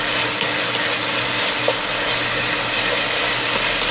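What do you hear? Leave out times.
Shrimp and onion sizzling in oil in a frying pan, stirred with a wooden spatula, with a few light taps of the spatula against the pan.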